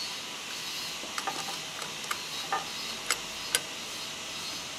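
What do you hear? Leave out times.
Scattered sharp clicks and small metallic taps as the exposed needle-bar mechanism of an industrial sewing machine is handled, over a faint steady hiss.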